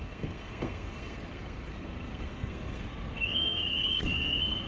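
Outdoor street ambience at a station square: a steady low rumble, with a sharp knock about four seconds in and a high warbling tone over roughly the last second and a half.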